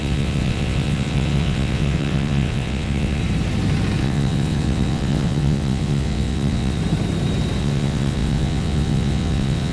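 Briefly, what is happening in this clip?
Robinson R66 turbine helicopter in flight, heard from inside the cabin: a steady, unbroken drone of the rotor and turbine with a strong low hum.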